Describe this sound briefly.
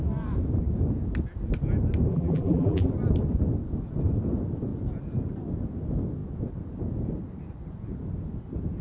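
Wind buffeting the microphone: a loud, uneven rumble, with faint voices in the distance.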